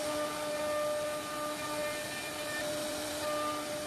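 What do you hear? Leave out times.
CNC router spindle running at a steady whine while its bit routes grooves into a wooden panel, with a hiss from the cutting over it.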